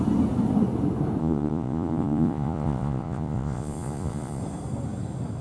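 Retram, Fukui Railway's former Stuttgart GT4 articulated tram, pulling away: wheels rumbling on the street rails and traction motors running, fading as it moves off. A high thin squeal comes in about four seconds in.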